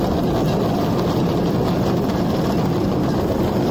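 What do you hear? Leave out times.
Suzuki 125cc two-stroke engine of a homemade rail cart running steadily at speed as the cart rolls along the rails.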